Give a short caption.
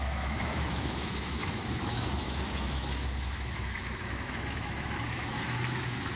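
Road traffic: motorcycle and car engines running and passing, a steady low hum that swells and fades as vehicles go by.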